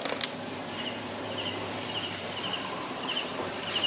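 Steady background noise with a short, high double chirp repeating about twice a second, and a few sharp clicks near the start.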